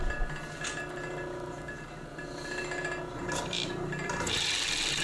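A thump just after the start, then the clutch motor of a Merrow A-3DW-3 industrial overlock machine humming at idle with a faint rattle from the thread stand. About four and a half seconds in, the machine starts sewing, louder and busier than the idle.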